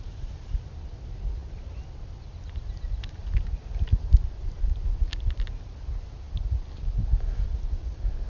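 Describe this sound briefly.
Handling noise close to the microphone over a low wind rumble.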